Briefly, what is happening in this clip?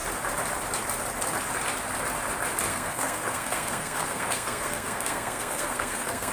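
Steady rain falling: a constant hiss dotted with the ticks of individual drops.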